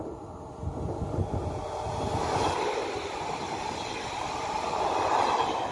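Double-deck SNCF electric regional train passing close by at speed: a rushing noise of wheels on rail and moving air that builds and is loudest as the rear cab goes by, then cuts off suddenly near the end.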